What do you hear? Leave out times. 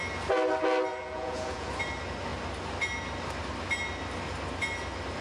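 Amtrak passenger train with GE P42DC diesel locomotives rolling past, its engines and wheels making a steady rumble.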